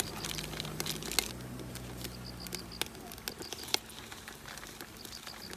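Dense, irregular crackling and popping from a wood fire burning in a homemade stainless-steel rocket stove, with a wok of soup cooking on top. A short run of high chirps comes twice, about halfway through and near the end.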